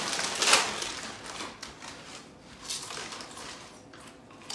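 Small foil snack bags of tortilla chips crinkling and rustling as they are torn open and handled, loudest just under a second in, then fainter scattered rustles.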